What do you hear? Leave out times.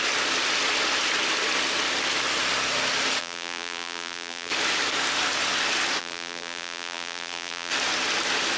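Boat engine running steadily with a low hum, under a constant rush of water from the boat's wake and spray.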